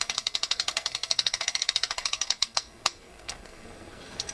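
D.A.M. Quick 440 spinning reel's anti-reverse ratchet clicking as the handle is cranked, a fast even clicking of about ten clicks a second for about three seconds. It then slows to a few single clicks and faint ticks near the end.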